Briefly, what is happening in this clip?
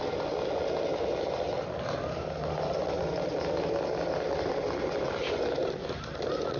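Small geared DC motors of a battery-powered robot car, driven through an L298N motor driver, running with a steady whine.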